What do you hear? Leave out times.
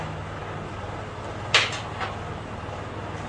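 Small metal bolts, nuts and fittings clinking and knocking together as they are handled and sorted in a plastic parts tray.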